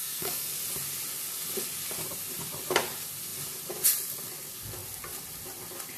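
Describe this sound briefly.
Onion-tomato masala with sambar powder sizzling in oil in a stainless steel pan, stirred with a wooden spatula that gives irregular knocks and scrapes against the pan over a steady frying hiss.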